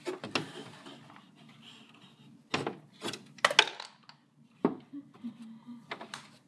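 Hard plastic toy pieces handled and bumped together: a string of light clicks and knocks, the loudest a quick cluster about three seconds in.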